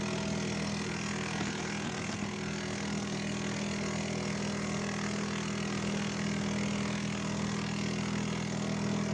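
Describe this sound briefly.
A 305 variable-frequency tobacco cutting machine runs steadily as it shreds leaf tobacco.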